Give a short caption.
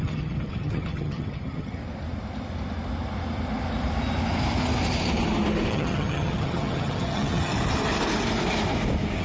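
Heavy trucks passing close on a highway: engine drone and tyre rumble.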